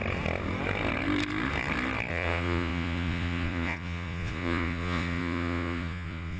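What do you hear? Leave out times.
Dirt bike engine revving hard under the rider, its pitch climbing in repeated sweeps and dropping at each gear change as it accelerates along the motocross track, heard from a helmet-mounted camera.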